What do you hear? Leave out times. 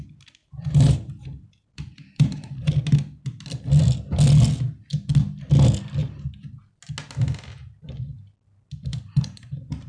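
Plastic Lego bricks being handled and pressed onto a small model car, with irregular clicks, rattles and knocks against a wooden tabletop, busier in a few short clusters.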